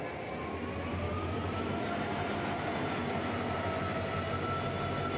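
WDP4B diesel-electric locomotive running as it moves along the platform, a heavy low engine hum under a whine that rises in pitch about half a second in and then holds steady.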